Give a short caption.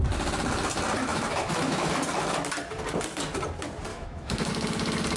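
Airsoft guns firing on full auto: long bursts of rapid clicking shots.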